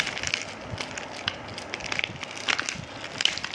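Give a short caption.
Plastic wrapping crinkling and crackling in irregular sharp bursts as a bicycle headlight's blister pack is pulled out of its torn wrapper.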